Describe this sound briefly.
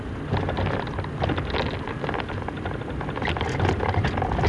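Steady road and engine rumble of a moving car heard from inside the cabin, with several short sharp knocks and clicks scattered through it.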